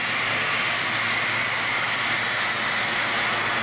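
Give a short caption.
Boeing 767-300ER jet engines running at taxi power: a steady, loud engine noise with a high, even whine on one note.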